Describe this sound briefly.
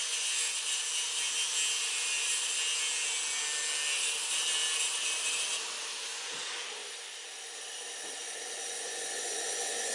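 Stick welding arc crackling and hissing steadily as a 3/32-inch 7018 low-hydrogen rod runs a bead along a ground-out crack in a cast iron boat exhaust manifold.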